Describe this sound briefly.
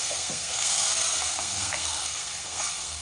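Ground masala paste sizzling as it fries in a kadhai while being stirred, a soft steady hiss that slowly fades.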